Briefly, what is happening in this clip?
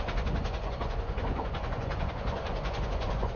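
Narrow-gauge steam train running steadily along the track, heard from an open-sided carriage: a continuous rumble of the wheels on the rails with fast, irregular clicking.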